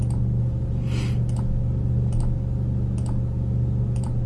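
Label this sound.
computer mouse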